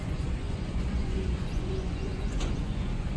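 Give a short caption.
Outdoor ambience with a steady low rumble.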